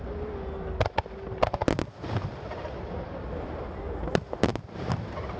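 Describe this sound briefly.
Aerial fireworks shells bursting overhead.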